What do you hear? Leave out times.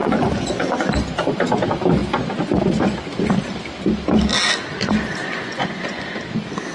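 Footsteps on the wooden planks of a suspension bridge: irregular knocks and clunks of boards underfoot.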